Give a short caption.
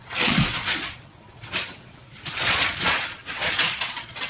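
Crumpled brown paper crackling and rustling in irregular bursts as kittens pounce and scamper across it.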